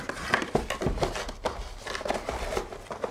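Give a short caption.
Cardboard product box handled and opened.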